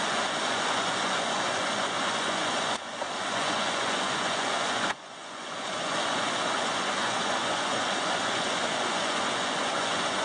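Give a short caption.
Water pouring in small cascades over a log-and-debris dam in a forest stream: a steady rushing splash.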